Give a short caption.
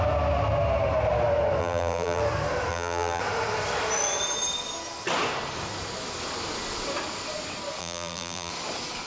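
Naples metro Line 1 train pulling into the station, its electric motors whining down in pitch as it brakes.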